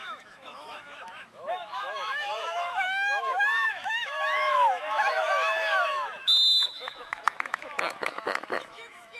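Many high children's voices shouting and yelling over one another. About six and a half seconds in, a short shrill whistle blast, followed by a run of short sharp sounds.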